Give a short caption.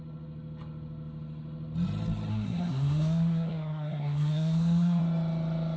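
Unimog 404's petrol six-cylinder engine working up a sand slope.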